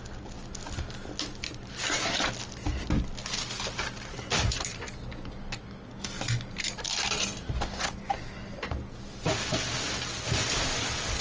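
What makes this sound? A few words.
plastic wrap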